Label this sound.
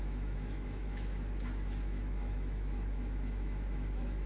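hum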